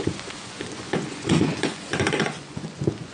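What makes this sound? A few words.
hair dryer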